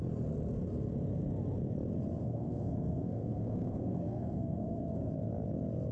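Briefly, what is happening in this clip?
Pitbike engines running steadily while riding.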